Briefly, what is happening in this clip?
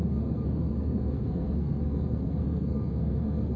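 Steady cabin noise inside a Sukhoi Superjet 100 in flight: a deep, even rumble from its SaM146 turbofan engines and the airflow, with a faint steady whine over it.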